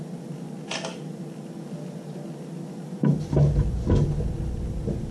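A light click, then three loud knocks with a deep thump in quick succession, over a steady low hum.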